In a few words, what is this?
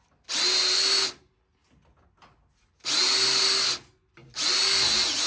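beading machine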